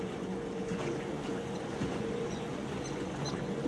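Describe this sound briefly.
Electric drive of a DC-converted Glastron speedboat whining under way.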